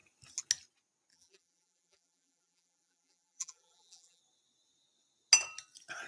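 Wooden spoon and ceramic ramen bowl clinking: a few sharp knocks with a brief ringing of the ceramic, one about half a second in, one near the middle and a louder cluster near the end, with scraping among them.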